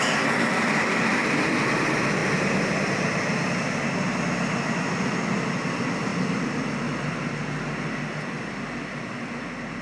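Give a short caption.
High Speed Train departing: a Class 43 power car's Paxman VP185 diesel engine under power and the wheels on the rails, with a steady high whine.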